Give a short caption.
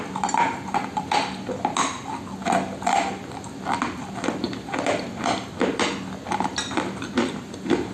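Biting and chewing a dry white mineral lump.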